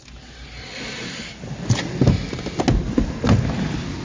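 A 2021 Jeep Compass Sport's door being opened from inside: the quiet cabin gives way to a steady outdoor hiss, then several knocks and thumps, the loudest about three seconds in, as someone climbs out.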